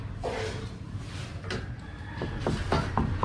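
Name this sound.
knocking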